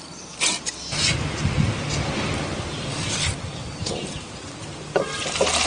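A knife chopping cooked lamb offal on a wooden chopping block, a few sharp knocks, then a steady rushing noise. Near the end, broth is poured into a clay pot.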